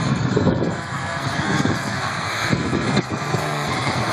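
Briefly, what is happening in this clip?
Polaris Indy Trail snowmobile's two-stroke engine running as the sled drives toward the listener.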